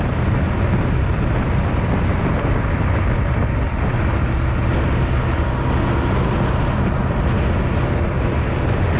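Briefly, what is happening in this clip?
Honda Transalp XL650V's V-twin engine running steadily under way, with wind rushing over the microphone.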